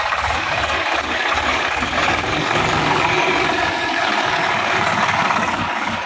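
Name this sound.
tractor engine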